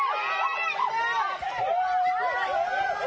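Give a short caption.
A group of people shouting and cheering at once, many excited voices overlapping without a break.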